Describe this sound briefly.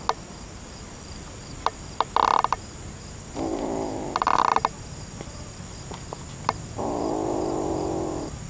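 Kitten eating close to the microphone.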